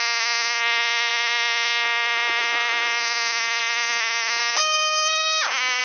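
Weima WM188F single-cylinder engine of a walk-behind tractor running steadily with a buzzing whine. Near the end the pitch jumps up and then slides back down about a second later.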